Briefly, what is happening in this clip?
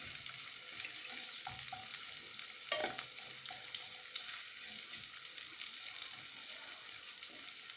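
Diced potatoes sizzling steadily as they shallow-fry in hot mustard oil in a nonstick kadai, stirred with a wooden spatula that scrapes and taps the pan.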